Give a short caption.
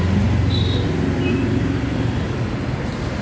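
Steady road traffic noise, with a few short vehicle horn toots.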